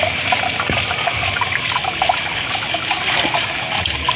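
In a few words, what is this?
trickling water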